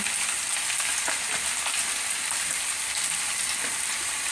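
Scrambled egg and noodles frying in a pan on a gas burner, sizzling steadily with scattered small crackles as boiled noodles are tipped in from a colander.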